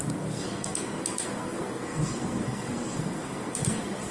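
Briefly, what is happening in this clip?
Computer mouse button clicks: a handful of short, sharp clicks, several coming in quick pairs, over a faint steady room background.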